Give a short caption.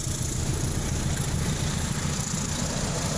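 Road traffic: trucks and motorcycles passing close by on a mountain road, a steady loud engine and tyre rumble.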